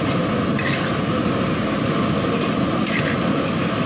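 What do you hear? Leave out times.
Huayro potatoes deep-frying in a wok of hot oil over a powerful gas burner: the burner's steady roar under the hiss and bubbling of the oil.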